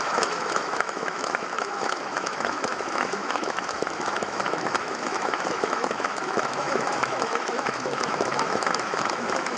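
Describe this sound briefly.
Theatre audience applauding steadily, many hands clapping without a break, with some voices mixed in among the clapping.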